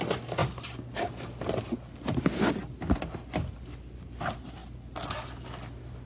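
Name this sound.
pocket chart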